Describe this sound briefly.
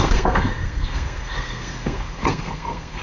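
Handling noise from a car's loose carpet and felt padding being lifted and worked by hand over foil-faced floor insulation: scattered rustles and soft knocks.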